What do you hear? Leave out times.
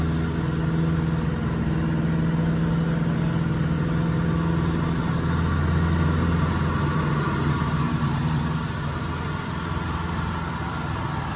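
Vans RV-6 light aircraft's piston engine and propeller droning steadily, heard from inside the cockpit. The drone eases and swells in level a few times as the aircraft flies a loop.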